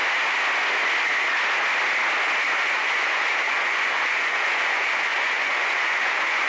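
Audience applauding in a dense, steady ovation.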